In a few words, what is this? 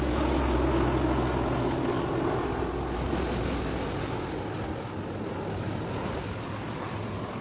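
ship engine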